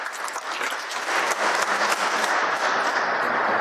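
Applause from a small seated audience: a steady patter of many hands clapping.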